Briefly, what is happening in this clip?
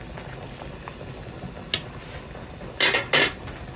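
Pot of water at a rolling boil, bubbling steadily. Metal tongs click against the stainless steel pot a few times.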